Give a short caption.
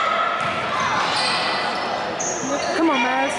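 Gym crowd and players shouting during a basketball game, with a ball dribbling on the hardwood floor.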